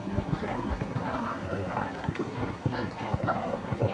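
Horse's hoofbeats on the sand arena footing, a run of irregular dull thuds, with voices talking indistinctly in the background.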